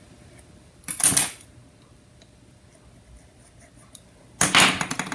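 Small metal hand tools clattering against each other and the table as they are put down or picked up, a rattling run of quick strikes about three-quarters of the way through. A short scrape comes about half a second in.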